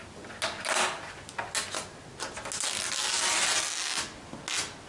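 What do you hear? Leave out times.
Red protective liner being peeled off the double-sided stick tape on a Corvette aero piece: scattered small clicks and crinkles.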